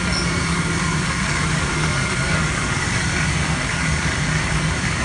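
Steady low mechanical hum of running machinery, with a constant hiss over it.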